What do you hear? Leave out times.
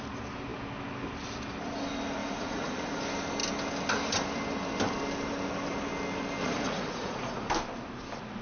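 A metal wire tray of donut dough slid onto the rails of a proofing cabinet, with a few light metal clicks and knocks.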